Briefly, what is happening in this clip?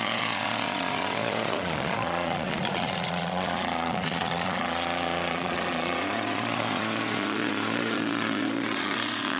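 Modified mud trucks' engines run at full throttle through a deep mud pit, revving up and down as the tires spin.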